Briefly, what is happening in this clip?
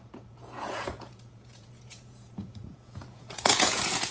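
Scissors snipping and clicking as a cardboard trading-card hanger box is cut open, with its packaging handled.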